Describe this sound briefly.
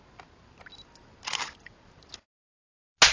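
Water sloshing and splashing as a big brown trout flops in the angler's hands.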